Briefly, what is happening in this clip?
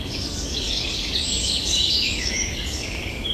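Birdsong chorus: many small birds chirping and twittering continuously, over a steady low rumble.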